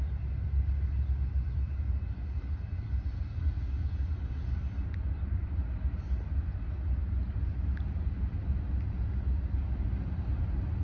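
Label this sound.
freight train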